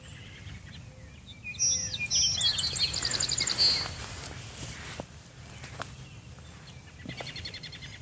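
Songbirds singing: a fast trill of quickly repeated high notes from about two to four seconds in, and a shorter trill near the end. A few soft knocks sound in between.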